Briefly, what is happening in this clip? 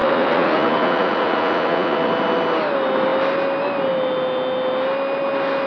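Radio-controlled model airplane's motor and propeller heard from its own onboard camera: a steady whine that steps up and down in pitch several times as the throttle changes, over a constant rush of wind.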